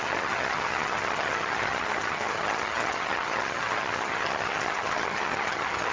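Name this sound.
applause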